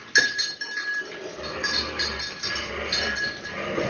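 Metal tags on a dog's collar jingling in quick, light clinks as the dog is rubbed and moves her head, with faint sounds from the dog underneath.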